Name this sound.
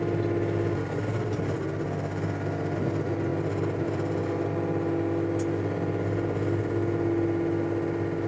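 mini excavator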